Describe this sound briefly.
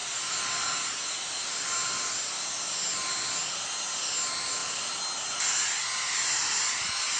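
Dyson V6 cordless vacuum cleaner running steadily with a high motor whine, its brush tool rubbing along a wooden desktop.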